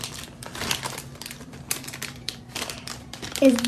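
Plastic prize wrapper bags crinkling and rustling in irregular bursts as hands rummage through them and open them, with a single short spoken word near the end.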